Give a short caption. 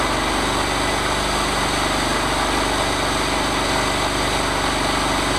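Engine of a homemade chainsaw mill running steadily at an even speed.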